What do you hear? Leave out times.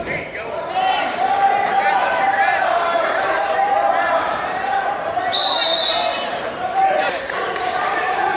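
Several spectators shouting over one another at a wrestling match in a large gym hall.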